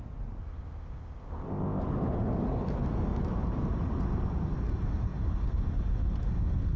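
Loaded Kenworth W900B logging truck's diesel engine running with a low, steady rumble that grows louder and fuller about one and a half seconds in.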